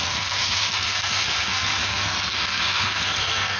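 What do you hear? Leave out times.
Dosa batter sizzling on a hot iron tawa as it is ladled on and spread out in circles with the ladle, the hiss slowly fading.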